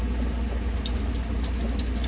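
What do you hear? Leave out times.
Small hard clicks and taps of makeup palette and brushes being handled on a table.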